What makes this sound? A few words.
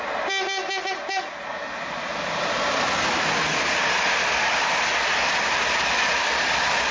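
train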